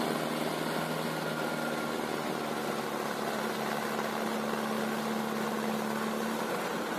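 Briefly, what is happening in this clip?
Four-cylinder diesel engine of a Mahindra Arjun 555 DI tractor running under load with a trolley of earth, alongside a working JCB backhoe loader.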